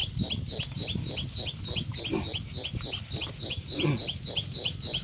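A small animal calling steadily: one short, high chirp repeated evenly about four times a second.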